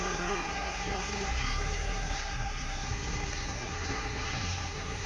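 Lada Niva driving slowly past on a rough dirt track, its engine running with a low rumble and a steady high whine that holds one pitch throughout.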